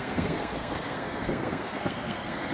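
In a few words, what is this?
ambient noise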